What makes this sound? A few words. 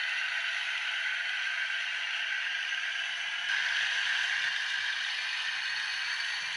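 model train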